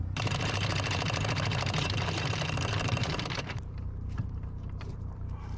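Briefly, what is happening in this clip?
Sailboat's inboard engine idling with a steady low hum.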